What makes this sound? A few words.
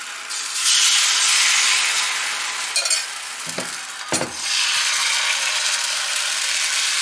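frying batter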